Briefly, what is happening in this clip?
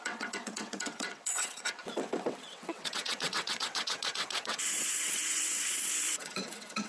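Runs of rapid hammer blows on steel, from a hammer driving a chisel and pins on an excavator bucket. These alternate with stretches of steady hiss from a gas cutting torch flame inside the bucket's pin bore.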